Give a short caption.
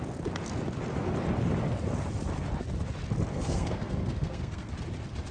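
Wind buffeting the microphone of a camera carried at the gallop on horseback: a steady low rumbling rush, with a few sharp knocks from the ride.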